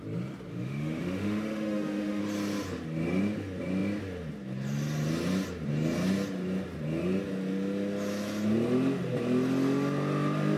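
Lifted Toyota pickup's engine revving up and down over and over as the truck crawls up a rock ledge on off-road tyres, with a few short bursts of hiss.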